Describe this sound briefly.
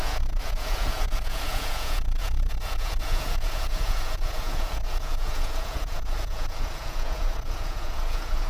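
Heavy vehicle driving at steady speed, heard from inside the cab: continuous engine and road rumble, strongest in the deep bass, with frequent short clicks and rattles.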